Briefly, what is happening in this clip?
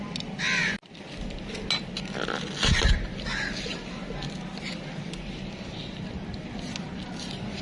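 A crow cawing repeatedly.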